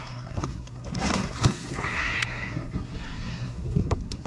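Handling knocks and clatter on a plastic fishing kayak as a landed red drum is brought aboard and laid across the angler's lap, with several sharp knocks and a brief splash about two seconds in, over a steady low hum.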